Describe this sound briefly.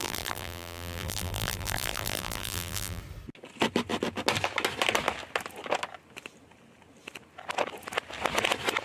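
A car tyre rolling slowly over plastic objects and crushing them.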